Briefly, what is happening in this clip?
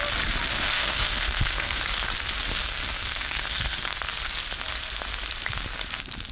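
Bone-in meat leg sizzling and spitting on a hot stone slab over a wood fire.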